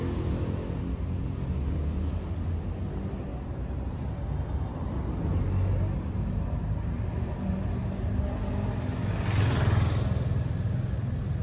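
Steady city street traffic, cars running past with a low rumble. About nine and a half seconds in there is a brief loud hiss.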